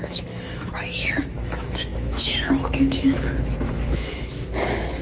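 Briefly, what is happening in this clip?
People whispering on and off, over a steady low hum.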